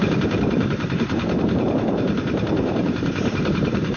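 Wind buffeting the microphone: a loud, continuous, uneven low rumble.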